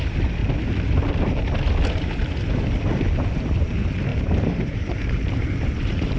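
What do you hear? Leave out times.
Wind buffeting the action camera's microphone over the continuous rumble and rattle of a Giant Trance 3 full-suspension mountain bike rolling fast down a dirt trail.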